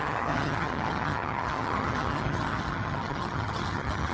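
A train running through the station, a steady rumble and rushing noise that eases off slightly.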